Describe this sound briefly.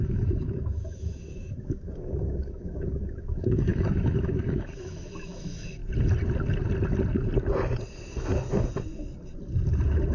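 Scuba diver breathing through a regulator underwater: a hiss on each inhale.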